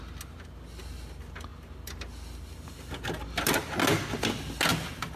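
Plastic side cover of a Ricoh copier being pried off with a screwdriver: after a quiet start, a run of sharp plastic clicks and snaps, about five loud ones, beginning about halfway through as the panel comes loose.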